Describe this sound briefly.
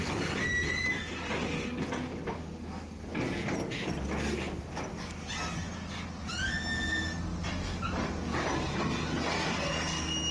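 Hydraulic crawler excavators with their diesel engines running steadily.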